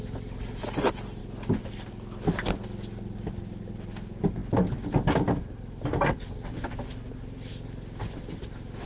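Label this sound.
bed support bar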